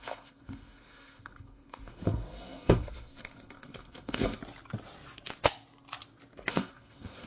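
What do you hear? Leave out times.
A sealed cardboard shipping case being cut open and its flaps pulled back by hand: irregular tearing, scraping and rustling of cardboard and tape, with sharp knocks and clicks.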